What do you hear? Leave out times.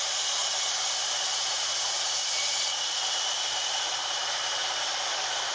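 Large sawmill band saw running and ripping wooden planks fed across its table: a continuous loud rushing noise with a thin steady high whine.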